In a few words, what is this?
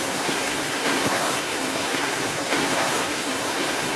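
hum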